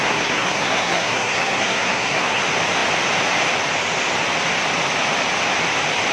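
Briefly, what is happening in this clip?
Heavy rain pouring down in a steady, even rush.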